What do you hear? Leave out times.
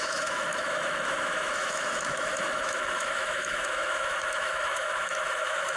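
Underwater ambience picked up by a camera in the sea: a steady hum with faint scattered ticks and crackling.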